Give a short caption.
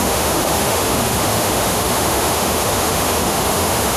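Small waterfall and rapids pouring into a rock pool: a steady, even rush of falling water with no breaks.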